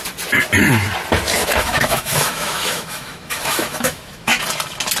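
Jewelry and its packaging being handled by hand: a string of clicks, taps and light knocks, unevenly spaced.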